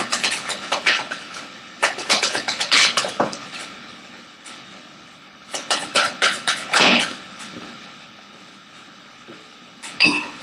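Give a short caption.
A deck of oracle cards being shuffled by hand in four bursts of rapid flapping clicks.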